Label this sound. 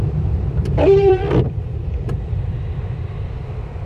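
car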